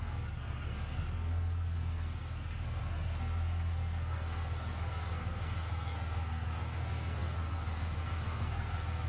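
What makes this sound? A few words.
diesel truck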